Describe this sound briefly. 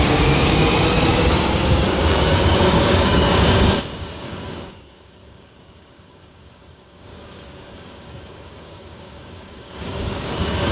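Jet airliner engines heard from inside the cabin: a steady loud rush with a thin whine.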